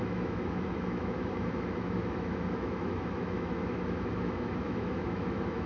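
Gas furnace draft inducer fan motor running steadily: an even hum over a rush of air. It is a normal startup, the inducer building draft pressure to close the pressure switch before ignition.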